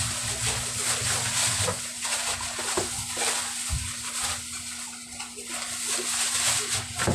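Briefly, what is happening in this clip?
Plastic grocery bags rustling and crinkling as rice and groceries are packed into them by hand, with irregular crackles over a steady low hum.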